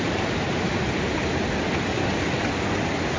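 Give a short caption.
Whitewater river rapids rushing steadily over boulders.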